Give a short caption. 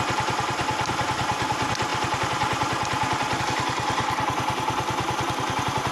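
Kawasaki Rouser/Pulsar LS135's single-cylinder four-stroke engine running steadily.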